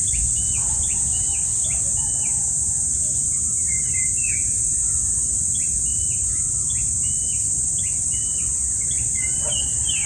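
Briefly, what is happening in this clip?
Outdoor morning soundscape: a steady high-pitched insect drone with many birds chirping and calling over it, short calls repeated throughout.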